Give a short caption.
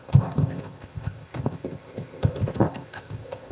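Typing on a computer keyboard: irregular key clicks.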